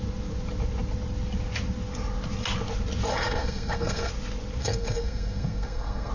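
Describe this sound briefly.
Small metallic clicks and ticks from a circuit board and its wire component leads being handled during soldering.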